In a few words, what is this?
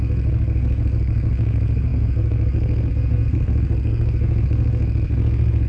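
motorcycle engine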